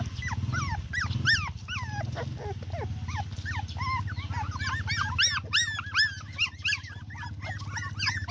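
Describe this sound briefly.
Young puppies whimpering and squealing, a rapid string of short, high squeaks.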